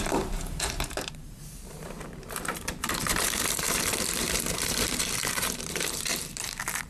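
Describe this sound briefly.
Dry, brittle soap flakes and curls being pressed, crushed and squeezed by hand, giving a continuous crisp crackling and crunching made of many small snaps.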